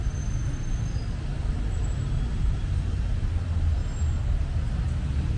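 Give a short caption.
Street traffic: a steady low rumble of passing cars and buses.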